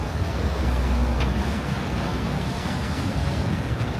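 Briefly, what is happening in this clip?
City traffic on wet pavement: a steady hiss of tyres on the wet road as cars pass close. The loudest pass.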